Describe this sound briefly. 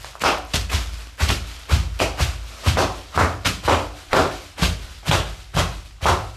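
Bare feet stepping on and crunching foil-wrapped fortune cookies, one sharp crunch per step.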